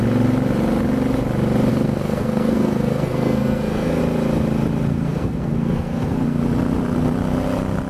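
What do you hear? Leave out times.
Motorcycle engine running on the move, heard from on board, its revs rising and falling in steps as the rider changes gear.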